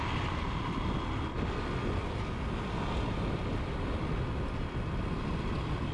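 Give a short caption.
Steady rushing noise of riding a motorbike: wind buffeting the microphone over the engine and road noise.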